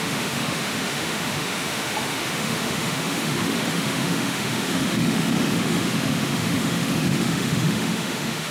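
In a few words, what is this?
thunderstorm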